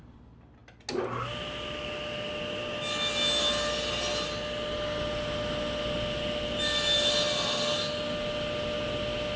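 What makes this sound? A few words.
table saw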